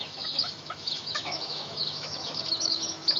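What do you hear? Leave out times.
Chickens clucking faintly, among a steady stream of quick high chirps.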